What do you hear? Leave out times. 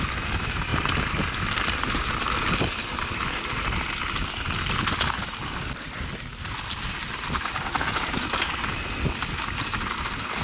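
Mountain bike rolling over rocky dirt singletrack: steady tyre noise and a constant rattle of small knocks from the bike over the bumps, with wind on the microphone.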